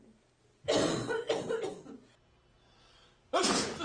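A person coughing, a run of three harsh coughs about a second in, then one more sharp burst near the end.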